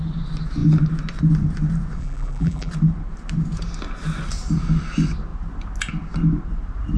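Small clicks and handling noises of fingers on a plastic adhesive bottle and a cast-iron handwheel, with a sharper click about five and a half seconds in, over a low hum that comes and goes.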